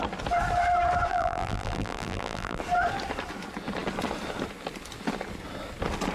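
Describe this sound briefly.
Mountain bike rolling down a rough dirt and rock trail: tyres crunching over ground and stones, the bike rattling, and wind on the handlebar camera's microphone.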